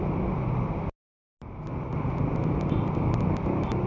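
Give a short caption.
Motorcycle engine idling steadily amid street traffic.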